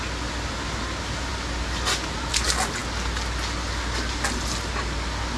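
Water gun firing a continuous hissing jet of water, with a few short clicks or taps around the middle.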